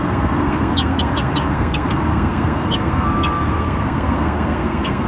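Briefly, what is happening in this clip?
Small birds chirping.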